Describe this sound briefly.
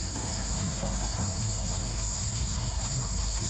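Steady high-pitched buzz of insects, with a low outdoor rumble underneath and a few faint ticks.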